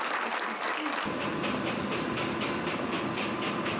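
Audience clapping, a dense run of quick claps. About a second in, a low steady rumble joins underneath.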